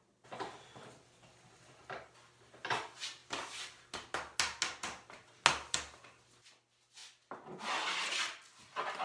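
A rough-sawn walnut board being handled on a wooden workbench, with scrapes and several sharp wooden knocks. From about seven seconds in, a scrub plane takes two long rasping strokes along the board's face, each about a second long.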